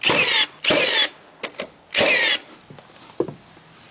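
Hand saw cutting through timber: a quick run of rasping strokes about half a second apart, two light clicks, then one more stroke about two seconds in, followed by a few faint knocks.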